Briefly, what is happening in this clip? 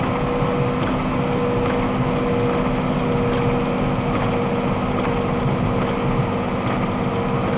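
Box truck's engine and road noise heard steadily inside the cab at highway speed, with a few steady whining tones over the drone.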